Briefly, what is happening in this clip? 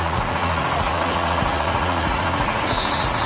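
A boat's engine running steadily with a low hum and a rough, rattling texture.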